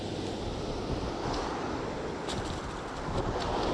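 Wind buffeting the microphone over surf washing up the beach, a steady rushing noise that grows louder near the end, with a few faint light ticks.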